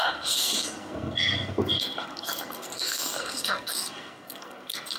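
Chewing of steamed momo dumplings, soft and moist, with scattered small clicks.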